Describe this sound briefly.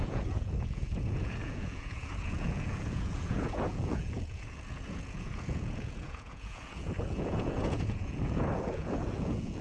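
Wind buffeting the action camera's microphone together with a Whyte G-170 mountain bike's tyres rolling and skidding over loose dirt and gravel and the bike rattling over bumps on a fast downhill run. The level swells and eases.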